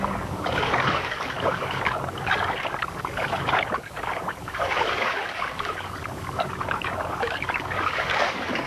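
Water splashing and lapping as a small boat is rowed, an uneven wash of sound with no steady rhythm.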